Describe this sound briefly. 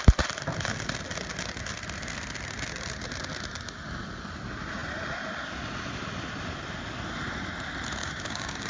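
Several ground spark fountains burning at once.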